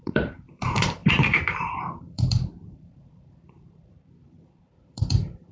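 Computer mouse and keyboard clicks: a few short taps in the first two seconds or so, then a silent gap, then one more click near the end.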